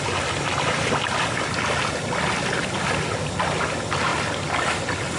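Footsteps wading through a shallow stream, water sloshing and splashing at each irregular step, over the steady rush of the flowing stream.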